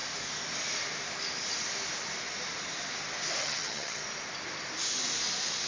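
Steady factory-floor machinery noise, with two bursts of compressed-air hiss: a short one about three seconds in and a longer one from about four and a half seconds in.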